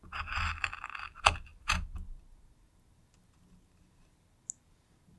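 Kitchen knife cutting through a cooked octopus head stuffed with a quail egg on a wooden cutting board: a short scraping slice, then two sharp knocks about a second and a half and two seconds in.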